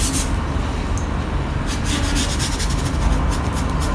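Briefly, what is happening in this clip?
Paintbrush loaded with acrylic paint stroking back and forth across sketchbook paper: a faint, quick, repeated scratchy rubbing.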